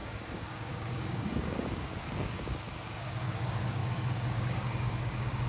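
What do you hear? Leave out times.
V8 engine of a 2007 Chevrolet Tahoe idling steadily, heard with the hood open.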